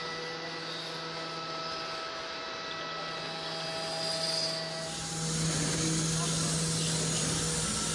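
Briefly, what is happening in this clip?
TARUS HM5L five-axis CNC machining center milling a blue model block: a steady multi-tone spindle whine over the hiss of cutting.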